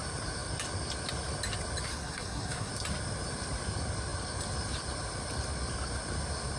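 Insects, likely crickets, chirring steadily over a low, even hiss, with a few sharp clicks in the first half.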